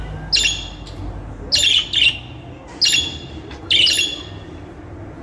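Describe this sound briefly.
Budgerigar calls.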